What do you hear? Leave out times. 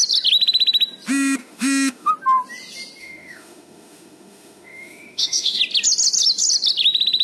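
Yellow-fronted canary singing two loud phrases of rapid, high-pitched notes, each ending in a fast even trill.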